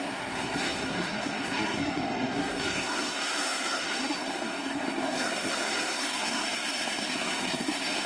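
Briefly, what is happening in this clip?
MRS Stadler electric rack locomotives rolling past on the yard track, with steel wheels squealing on the rails over a steady running noise.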